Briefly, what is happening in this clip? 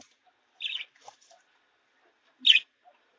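Pet budgerigars calling.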